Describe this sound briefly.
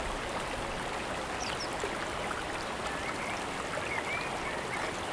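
Running water of a mountain stream, an even steady rush with small splashes throughout.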